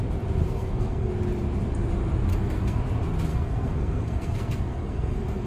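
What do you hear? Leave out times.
Cabin noise of a BYD/ADL Enviro400City electric double-decker bus on the move: steady low road and tyre rumble with scattered rattles and clicks from the body.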